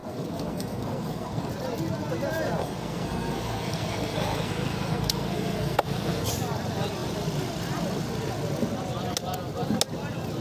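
A large knife cutting a bubara (trevally) on a wooden chopping block, with a handful of sharp, irregularly spaced knocks as the blade strikes the block. Behind it runs a steady din of voices and a low hum.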